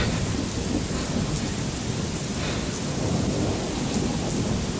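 Steady low rumble of thunder under a soft hiss of rain.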